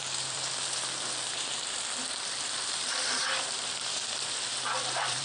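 Fish fillets, hush puppies and potatoes sizzling steadily on a hot flat-top griddle. A metal spatula scrapes across the griddle plate twice: once a little past halfway and once near the end.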